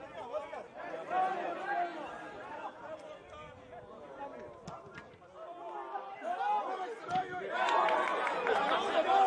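Indistinct voices of several people calling out and chattering across an open football pitch, louder from about seven and a half seconds in.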